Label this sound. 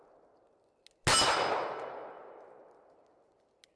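pistol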